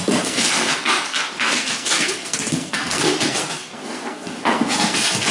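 A puppy running across a hardwood floor, its claws clicking, scrabbling and skidding, with a brief lull about three and a half seconds in.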